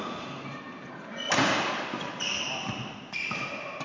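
Badminton rally: rackets striking the shuttlecock in sharp hits, the loudest about one and a half seconds in, with court shoes squeaking in short high squeals on the court floor.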